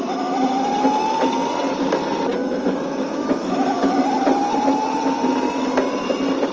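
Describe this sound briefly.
Electric drive motor of a 72-volt Crazy Cart whining as it runs, with tyre noise on concrete.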